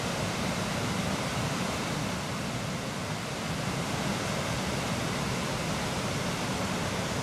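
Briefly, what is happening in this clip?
Waterfall and shallow river rapids rushing steadily.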